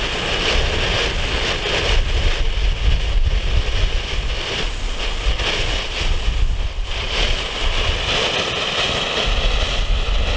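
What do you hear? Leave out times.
A Funke '1000 Smaragde' mini firework fountain burning.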